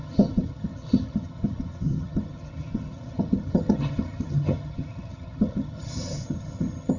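Writing by hand on a board: a quick, irregular run of short strokes, about three or four a second.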